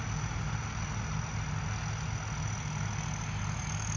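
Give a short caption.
Rice combine harvesters' engines running steadily as the machines harvest, with a thin high whine that drifts slowly in pitch above the engine note.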